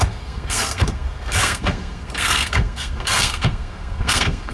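A hand tool working bolts on the underside of an enclosed trailer's floor: short mechanical ratcheting strokes, about one a second, over a steady low rumble.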